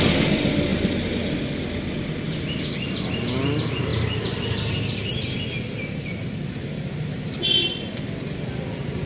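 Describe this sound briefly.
Steady outdoor background noise, a low rumble like distant traffic.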